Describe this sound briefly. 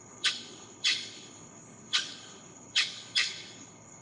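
A guinea fowl gives short, sharp, loud calls.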